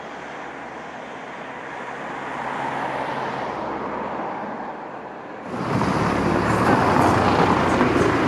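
Soft, steady outdoor noise that swells slightly, then an abrupt cut about five seconds in to louder town-street traffic, with a car driving by.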